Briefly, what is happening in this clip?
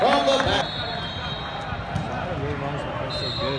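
Echoing hubbub of an indoor volleyball match in a large hall: many players' and spectators' voices, with sharp thuds of the ball being struck.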